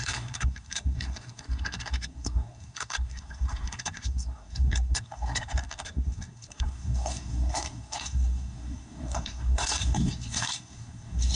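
Phillips screwdriver turning small self-tapping screws out of a plastic speaker housing: faint, irregular clicks and scrapes with handling rumble. The loudest cluster of plastic clicks comes about nine and a half seconds in, as the case halves are pried apart.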